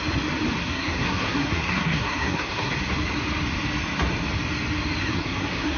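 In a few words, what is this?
freight train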